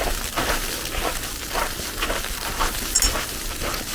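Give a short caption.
Footsteps crunching through snow in an irregular, crackly series.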